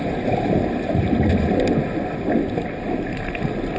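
Muffled churning and rushing of water heard through an underwater camera at the bottom of a pool, as finned swimmers kick and scramble nearby. There is a heavier low surge about a second in and a few faint clicks later on.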